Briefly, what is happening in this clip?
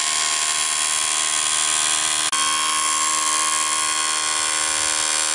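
Cordless Craftsman hammer drill in hammer mode, driving a ground rod into the soil through a ground-rod driver adapter. It runs steadily and loudly.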